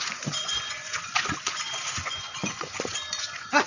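Ox-drawn wooden cart on the move: irregular hollow knocks and clanks from the bell hanging at the ox's neck and the cart's wooden frame, with one louder knock near the end.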